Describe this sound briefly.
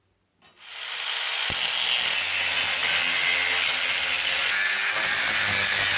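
A few faint clicks and knocks of tools being handled.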